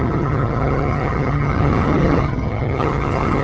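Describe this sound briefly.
Royal Enfield motorcycle engine running under way, with rushing road and wind noise on the microphone.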